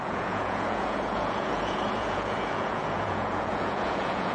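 Steady highway traffic noise: tyres and engines of cars, buses and trucks passing close by on a multi-lane road, with a low engine hum underneath.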